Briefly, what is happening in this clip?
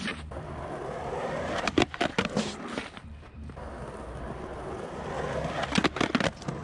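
Skateboard wheels rolling on concrete over several runs, swelling and fading, cut by many sharp clacks as the board is popped and lands. There are also scrapes of the trucks grinding along a concrete ledge during frontside smith grind attempts.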